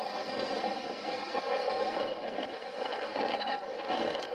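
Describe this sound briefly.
Battery-powered Plarail toy train's small electric motor and plastic gearbox whining steadily as it runs along plastic track, with occasional sharp clicks.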